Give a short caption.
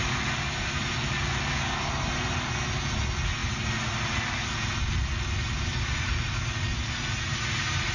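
Wind buffeting the microphone: a steady low rumble, with a faint steady hum underneath.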